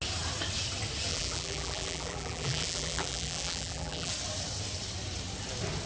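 Oil sizzling in a hot wok as a metal ladle pours it in and moves sliced fish cake around, the first stage of frying char koay teow: a steady hiss with a steady low hum underneath. A light knock of the ladle on the wok comes about two and a half seconds in.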